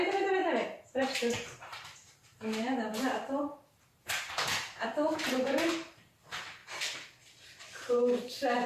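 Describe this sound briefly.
A woman talking quietly to a dog in short phrases, with short sharp clicks and sniffs from the dog searching along the wall between them.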